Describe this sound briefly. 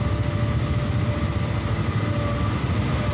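Engines of slow-moving, jammed traffic running steadily.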